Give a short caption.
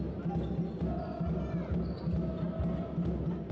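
Live basketball game sound in a large sports hall: the ball bouncing on the court and indistinct voices of players and spectators echoing throughout.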